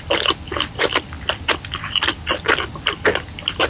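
Close-miked chewing of crispy fried food with the mouth closed: a rapid run of sharp crunches, about four a second.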